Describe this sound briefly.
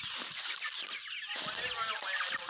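A flock of young free-range chickens, 12 to 14 weeks old, making many short high-pitched calls while foraging in dry leaf litter, with a few sharp crunches of leaves.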